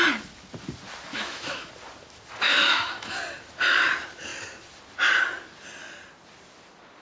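A woman gasping and breathing heavily: four loud, ragged breaths a second or two apart, the first with a short falling voiced catch.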